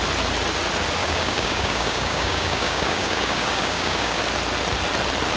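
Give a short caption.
Heavy rain pouring onto a flooded road, a steady hiss of rain on standing water.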